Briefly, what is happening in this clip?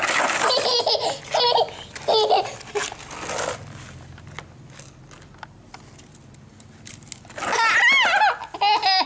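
A toddler laughing in several short, high-pitched bursts, with quieter stretches between.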